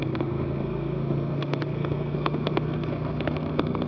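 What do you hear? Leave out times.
Snowmobile engine running steadily at a low cruising speed, with a constant light clatter and rattle on top.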